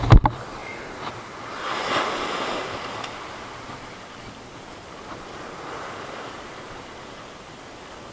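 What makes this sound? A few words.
ocean waves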